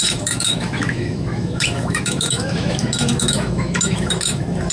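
A metal spoon clinking irregularly against a ceramic mug, stirring sugar into hot water to dissolve it.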